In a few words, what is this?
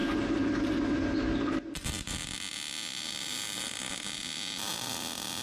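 MIG welder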